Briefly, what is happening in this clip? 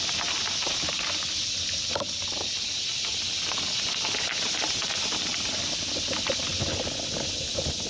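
Mountain bike rolling along a dirt trail: a steady hiss of tyres on dirt.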